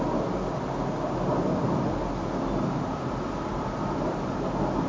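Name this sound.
siren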